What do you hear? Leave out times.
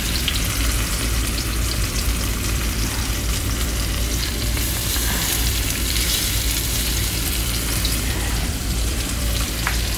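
Breaded pork chops and onion rings frying in hot oil in a skillet: a steady sizzle.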